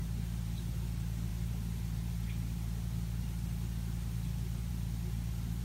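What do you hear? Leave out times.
A steady low hum, unchanging in level, made up of a few deep tones.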